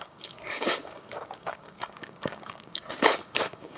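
Close-miked slurping and chewing of noodles: two loud slurps, about a second in and again just past three seconds, with small wet chewing clicks between them.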